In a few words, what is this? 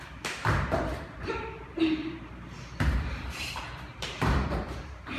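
footsteps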